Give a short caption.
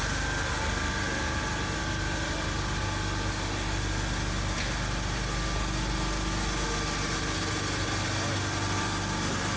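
Plate ice machine running: a steady hum of its refrigeration compressor unit, with several constant tones.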